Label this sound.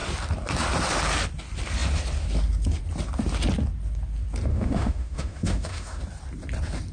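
puppy pad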